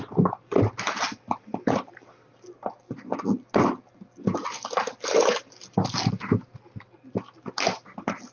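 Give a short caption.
Clear cellophane wrap being torn and crinkled off a trading-card box, in quick irregular crackles with short pauses between.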